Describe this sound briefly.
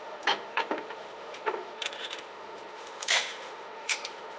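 Break-action 12-gauge single-barrel shotgun with a 9mm adapter insert: sharp metallic clicks and clanks of the action being opened, worked and loaded.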